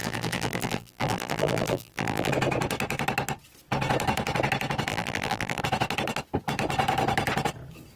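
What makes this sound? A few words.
hammering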